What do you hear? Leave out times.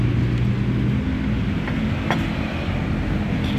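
Road traffic: vehicle engines running with a steady low rumble whose pitch shifts up and down.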